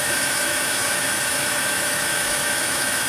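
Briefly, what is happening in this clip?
Steady high-pitched hiss and whine of the high-voltage supply driving a krypton plasma glow discharge in an evacuated glass bottle.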